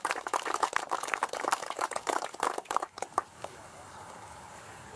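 Applause from a small crowd, dying away about three and a half seconds in, followed by the steady rush of passing road traffic that slowly grows louder.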